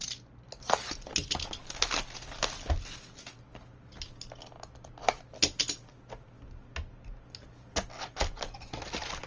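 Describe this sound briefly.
Packaging of an O-Pee-Chee Platinum hockey card box being opened and its foil card packs crinkling and tearing as they are pulled out and ripped open.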